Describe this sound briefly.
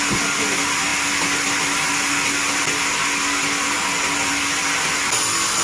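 Band sawmill running steadily with a constant motor hum and high hiss while the log is set on the carriage, not yet cutting.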